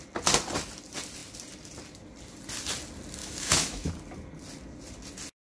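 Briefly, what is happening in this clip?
Packaging being handled and torn open: irregular bursts of crinkling and tearing.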